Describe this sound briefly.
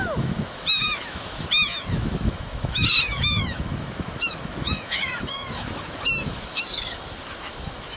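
Gulls calling over and over.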